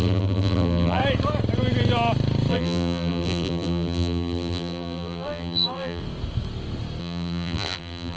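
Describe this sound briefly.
A trials motorcycle engine running.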